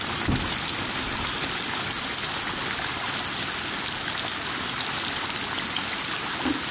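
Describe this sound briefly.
Heavy rain falling steadily onto the open water of a wetland lake, an even hiss of countless drops striking the surface.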